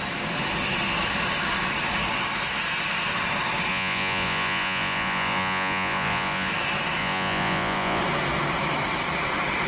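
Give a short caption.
Boeing 737's jet engines running steadily at low thrust as it taxis onto the runway and lines up, a continuous even jet noise with no spool-up.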